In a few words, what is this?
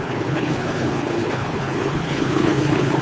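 motorbike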